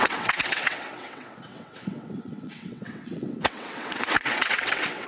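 300 m target rifle shots on a covered firing line. One sharp report about three and a half seconds in is the loudest, with several quieter shots around it, each trailed by a rolling echo.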